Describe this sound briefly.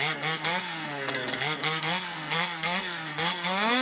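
HPI Baja 5B 1/5-scale RC buggy's two-stroke petrol engine revved again and again in throttle blips, its pitch rising and falling each time.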